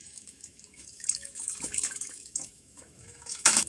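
Water sloshing and splashing in a plastic basin as meat is washed by hand, in irregular small splashes with a louder splash near the end.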